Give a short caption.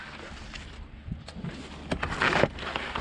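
Iseki PZ73 rice transplanter running.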